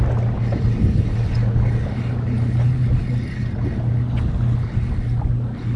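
Wind noise on the microphone aboard a fishing boat, over a steady low hum.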